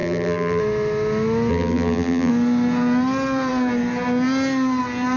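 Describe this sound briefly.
Snowmobile engine running hard at high revs while riding through powder.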